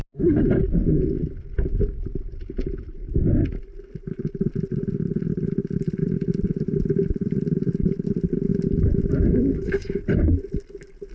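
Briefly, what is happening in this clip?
A motor humming steadily at one pitch, with water gurgling and a dense, irregular crackle of small clicks.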